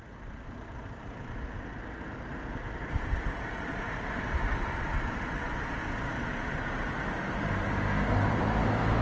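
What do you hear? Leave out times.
Car engines running in a car park and on the road.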